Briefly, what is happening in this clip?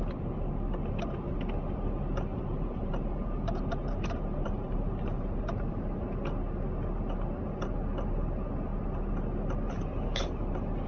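Steady car engine and road noise heard inside the cabin, with occasional sharp clicks and rattles.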